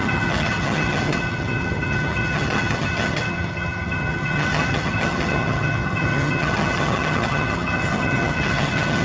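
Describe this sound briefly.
Freight train of tank cars rolling past at steady speed, wheels clicking and clacking over the rail joints with a continuous rumble. Steady high-pitched ringing tones hold throughout.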